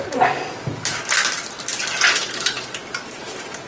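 Heavy 3-jaw chuck on a home-made steel back plate being unscrewed from the lathe's 1-5/8 in threaded spindle and lifted off: scattered light metal clicks and scrapes that thin out near the end. The back plate's threads are not yet cut deep enough and only just start on the spindle.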